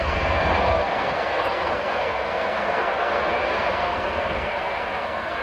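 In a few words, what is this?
jet engine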